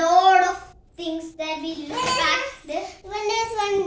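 A young child singing in a high voice, held notes sliding up and down, with a short break about a second in.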